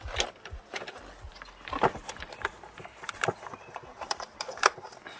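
Irregular sharp clicks and knocks of plastic seat trim covers and hand tools being handled, about a dozen in all, the loudest about one and a half and four and a half seconds in.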